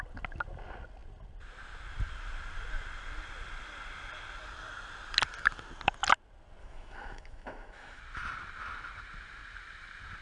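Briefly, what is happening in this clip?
Stream water sloshing and gurgling at water level, over a steady high buzz.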